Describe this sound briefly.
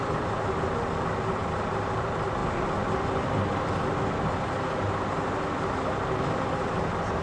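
Balloon double-deck electric tram running past at close range.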